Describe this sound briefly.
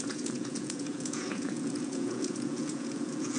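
Persian cat eating watermelon: wet chewing and licking with many small clicks and smacks.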